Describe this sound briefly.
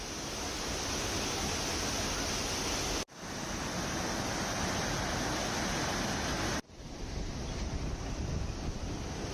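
Loud, steady rush of a large waterfall pouring over rock, heard in several takes that each cut off abruptly.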